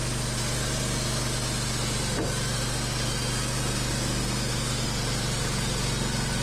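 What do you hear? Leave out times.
Wood-Mizer LT15 band sawmill cutting through a hard maple log: the mill's motor running steadily under load while the blade hisses through the wood.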